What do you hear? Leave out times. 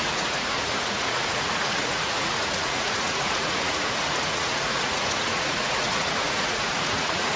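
Steady, even hiss that sounds like rainfall, with a few faint ticks.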